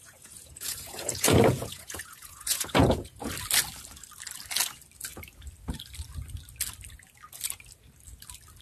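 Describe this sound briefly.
Water sloshing and dripping beside the hull of a small wooden outrigger boat, with scattered knocks and clicks as fishing line and gear are handled.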